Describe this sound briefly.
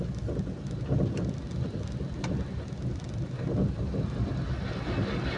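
Steady low rumble of road and engine noise inside a moving car's cabin.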